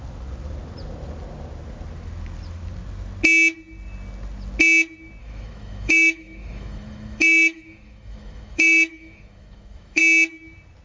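First-generation Acura Legend coupe's car horn sounding seven short, evenly spaced honks, about one every second and a half, starting about three seconds in: a seven-honk salute.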